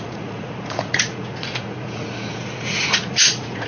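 A few short scrapes and clicks of a box cutter working on a small cardboard box, the sharpest about three and a half seconds in, over a faint steady hum.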